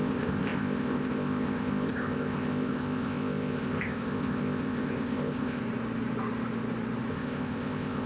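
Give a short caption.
Aquarium pump humming steadily, with an even hiss of running water and air beneath the hum.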